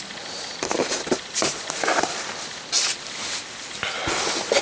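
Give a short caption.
A cardboard action-figure box with a plastic window being handled and turned over in the hands.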